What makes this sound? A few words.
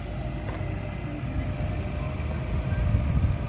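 pickup truck engine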